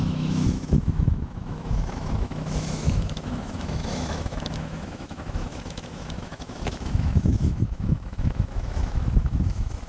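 A motor vehicle's engine hum, steady for the first half and fading out about halfway through, followed by irregular low rumbling.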